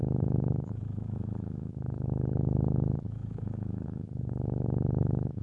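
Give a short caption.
Domestic cat purring.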